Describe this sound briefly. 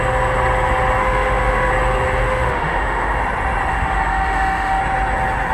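Model freight train, led by four diesel locomotive models, running along the layout track with a steady rolling drone and faint steady tones.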